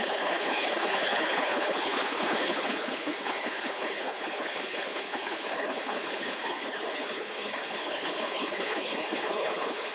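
Freight cars of a CN manifest train rolling past close by: tank cars and covered hoppers clattering over the rail joints, with a steady metallic ringing from the wheels on the rail.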